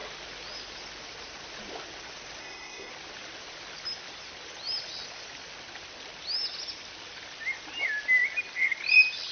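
Small rocky creek flowing steadily, with birds calling over it: a short arched call repeated every second or two, and a quick run of chirps near the end.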